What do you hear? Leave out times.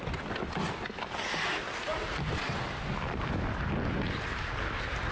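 Ice skate blades carving and scraping on the rink, with wind rushing over the helmet-mounted action camera's microphone.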